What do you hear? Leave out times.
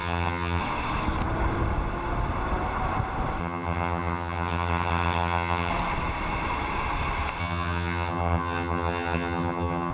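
Wind rushing over the camera microphone and tyres rolling on gravel and asphalt as a Kellys Splash mountain bike coasts downhill, with faint wavering whines underneath.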